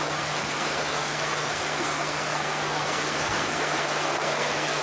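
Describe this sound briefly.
Steady rushing of a creek.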